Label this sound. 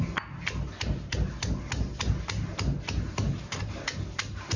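mortar and pestle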